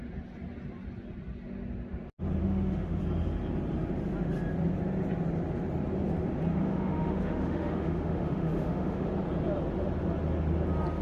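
Steady low mechanical hum of an Indian Railways passenger train standing at a station platform, quieter at first and louder after a short break about two and a half seconds in.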